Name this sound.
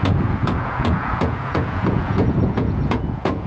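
hammer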